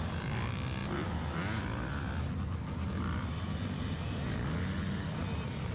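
Motocross dirt bikes racing, their engines revving up and easing off over a steady low rumble.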